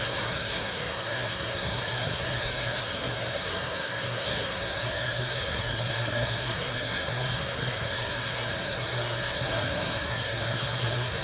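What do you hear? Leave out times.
Whitewater of a river standing wave rushing steadily, with a strong low rumble underneath.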